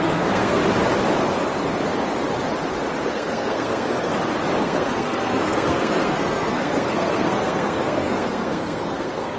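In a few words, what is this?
ocean waves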